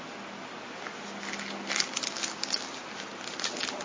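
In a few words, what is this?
plastic packaging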